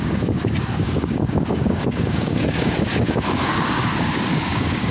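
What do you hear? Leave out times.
Wind buffeting the microphone of a camera carried on a moving bicycle, a dense, steady low rumble.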